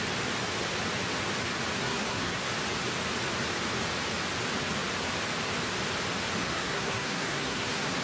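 Shallow stream babbling over a gravel bed, a steady hiss of moving water.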